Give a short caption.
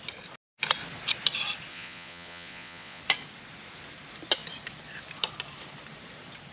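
Irregular light clinks and clicks of metal utensils against dishes, over a steady background hiss.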